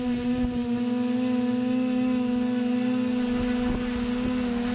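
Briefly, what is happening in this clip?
TBS Discovery quadcopter's brushless motors and 9.5-inch propellers whining steadily, heard from the GoPro mounted on the frame.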